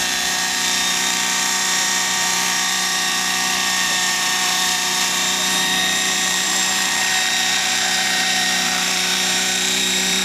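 Radio-controlled Heli Baby replica model helicopter hovering: a steady mechanical whine from its drive and rotor, with the pitch shifting slightly in the second half.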